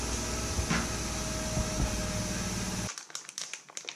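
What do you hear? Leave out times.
Power drill running steadily while boring pilot holes for the toilet fixings.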